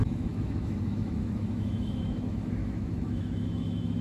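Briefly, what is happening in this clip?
Audi R8 V10 with a Capristo aftermarket exhaust running steadily at low revs with a deep, even note.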